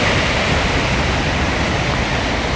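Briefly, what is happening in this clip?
Steady rushing hiss of heavy rain and floodwater running across a flooded street.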